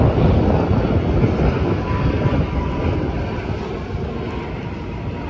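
Boeing 787-9 Dreamliner's twin turbofan engines on final approach, a loud low rumble that fades steadily as the airliner flies away.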